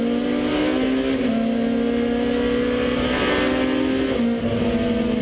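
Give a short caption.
Touring race car engine heard from inside the cockpit at racing speed. Its pitch rises under acceleration and falls away, with sudden drops at gear changes.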